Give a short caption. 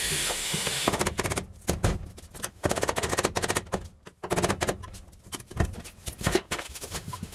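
Handheld power tool working on the truck's sheet-metal wall panels.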